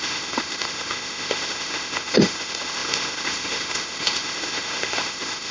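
Light rain pattering: scattered faint drop ticks, with one much louder single tap about two seconds in.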